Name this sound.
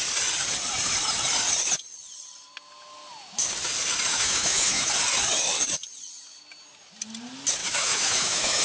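circular saw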